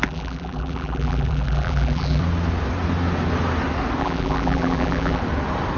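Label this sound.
engine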